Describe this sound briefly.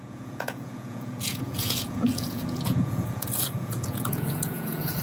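Small clicks and taps of an iPhone XR's display and frame being handled as the screen is lifted and swung open.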